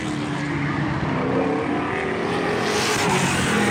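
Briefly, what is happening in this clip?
Race car engines lapping an oval track. The pitch rises and falls as the cars rev through the corners, and the sound swells loudly each time a car passes close, several times over.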